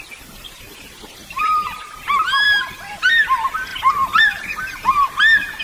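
A run of repeated bird calls, short arched notes at a few different pitches overlapping each other, like two or more birds calling together. It starts about a second in and carries on until just before the end.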